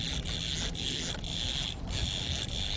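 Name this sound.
fishing reel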